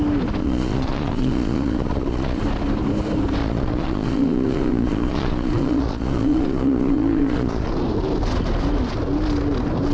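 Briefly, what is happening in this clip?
Jet ski engine running under way, its pitch rising and falling again and again as the throttle is opened and eased, over a steady rushing noise.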